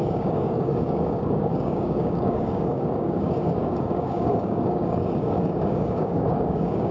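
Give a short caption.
Steady rushing rumble of wind on the microphone and tyre noise from a moving bicycle.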